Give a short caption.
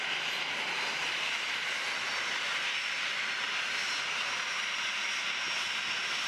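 Boeing 737-300's CFM56-3 turbofan engines running at taxi idle: a steady, unbroken rush of jet noise with a faint high whine over it.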